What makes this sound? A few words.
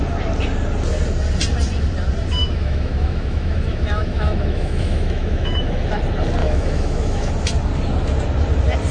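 bus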